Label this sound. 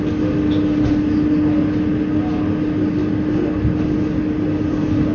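garbage truck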